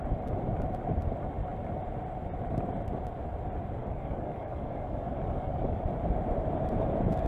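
Kawasaki Versys motorcycle riding at about 45 km/h, its engine and road and wind noise heard through the onboard camera's microphone as a steady rumble, growing a little louder as it speeds up.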